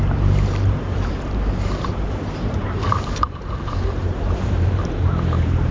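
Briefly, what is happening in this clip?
River water and wind buffeting the microphone of a camera worn by a wading angler: a loud, uneven low rumble that swells and dips.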